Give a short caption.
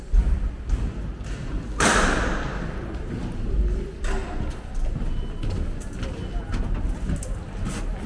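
Indistinct voices of people around the walker, with scattered thuds and knocks over a low rumble.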